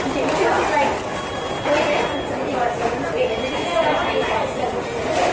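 People talking, with a paper burger wrapper crinkling as it is handled.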